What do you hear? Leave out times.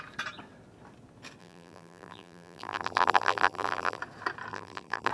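Metallic clicking and clattering, like tools or jack hardware being handled. Scattered single clicks.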